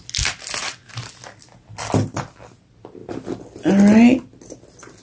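A few short crinkling rustles of wrapped candies being handled in a small zip-around pouch.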